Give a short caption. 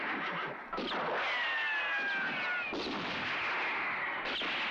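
Horses neighing and whinnying again and again, shrill rising and falling calls.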